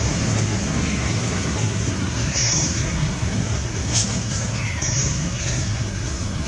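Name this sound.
bird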